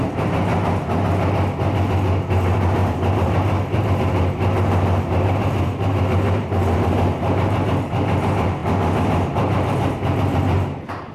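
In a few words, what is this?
machine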